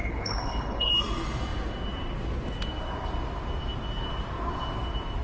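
An automatic IC-card ticket gate at a subway station beeps once, a short high tone, as a card is tapped on its reader about half a second in. Under it runs the steady rumble of the station concourse.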